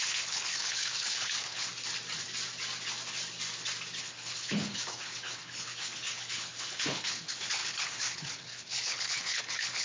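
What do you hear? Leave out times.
Partly melted ice and salt rattling and sloshing inside a plastic Ice Cream Magic ball that is being shaken hard to freeze the ice-cream mix inside. It makes a dense, continuous rattle with a few brief lulls.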